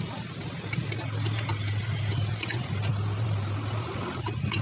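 Light metallic clicks as bolts and a metal casing cover on a Yamaha Mio Z scooter are handled and set in place: a click at the start, another about halfway through and a quick double click near the end, over a steady low hum.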